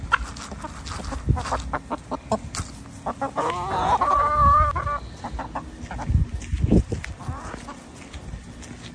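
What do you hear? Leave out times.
Chickens foraging close by, with a long run of quick sharp clicks and taps from pecking and scratching at dry grass.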